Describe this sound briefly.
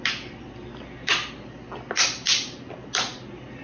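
Thin plastic water bottle crackling and popping as it is drunk from.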